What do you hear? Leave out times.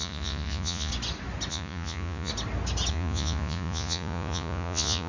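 Birds chirping: many short, high calls in quick irregular succession, over a low steady rumble.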